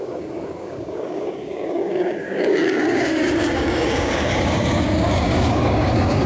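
F-35A fighter jet's single turbofan engine passing, growing loud about two and a half seconds in, with its pitch sliding downward as it goes by.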